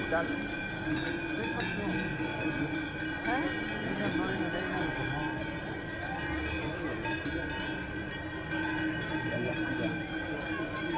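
Cowbells on Hérens cows ringing continuously, several bells overlapping, over the murmur of a crowd.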